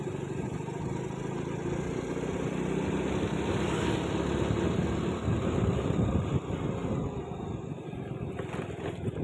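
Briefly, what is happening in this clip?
Small motorcycle engine running steadily with wind and road noise while riding on a concrete road.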